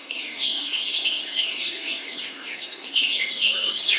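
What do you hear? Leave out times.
Oil sizzling steadily around vegetable fritters deep-frying in a wok.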